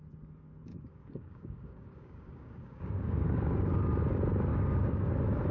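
A heavy engine running close by, a loud low rumble that sets in abruptly about halfway through, over faint construction-site noise.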